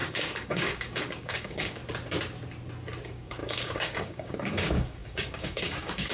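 Plastic snack pouch crinkling as it is handled and cut open with scissors: a run of small crackles and snips, louder crackling near the end as the bag is pulled open.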